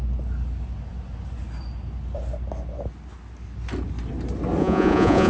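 Door of a 1971 VW Type 2 bus being worked by hand: a few handle clicks, then a rising rush as the door swings, ending in a solid shut near the end, over a steady low rumble.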